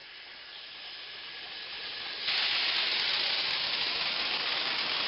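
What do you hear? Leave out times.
Peppercorn A1 Pacific steam locomotive 60163 Tornado and its coaches arriving and passing.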